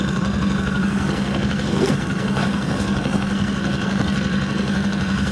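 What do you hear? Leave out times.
Outboard motor of an inflatable boat running at a steady speed, an even drone heard from on board.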